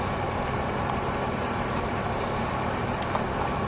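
Steady background rumble with a low hum underneath, even in level throughout.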